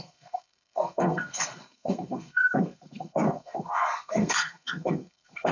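Dry-erase marker writing on a whiteboard: a quick run of short squeaks and scratches, one per stroke, with a higher held squeak about halfway through.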